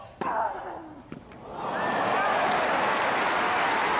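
Tennis ball struck by rackets on a hard court, a sharp hit about half a second in and a lighter one around 1.3 s, with a player's grunt. The point ends and a stadium crowd breaks into cheering and applause that builds from about two seconds in and holds loud.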